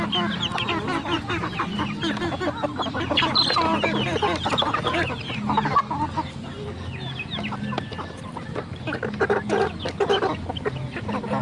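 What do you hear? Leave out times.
A flock of chickens clucking and calling as they feed, with frequent sharp pecking clicks on grain and a woven basket.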